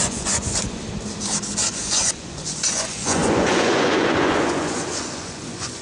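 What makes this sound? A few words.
knife scraping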